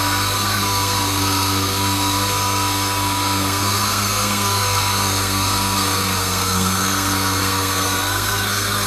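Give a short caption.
Random orbital sander with a dust-extraction hose running steadily as it sands the paint on a car's rear quarter panel, with a constant whine over a low hum.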